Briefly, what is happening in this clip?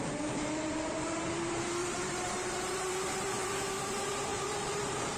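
Soviet-built 81-717.5M metro train accelerating away from the platform: its traction motors give a whine of several tones rising steadily in pitch, over loud running noise.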